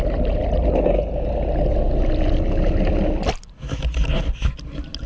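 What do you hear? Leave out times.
Underwater rush of water against a GoPro camera housing held under a boat's side.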